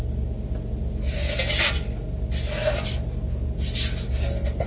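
Galvanized tin containers turned and shifted in the hands, making a few short rubbing scrapes about two seconds in, near four seconds and near the end, over a steady low hum.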